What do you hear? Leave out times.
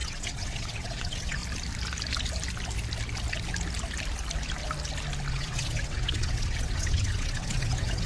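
Forest stream flowing and trickling, a steady splashing hiss full of fine droplet ticks.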